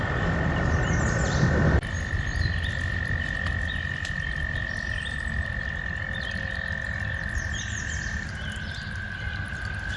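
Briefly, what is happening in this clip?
Frogs trilling.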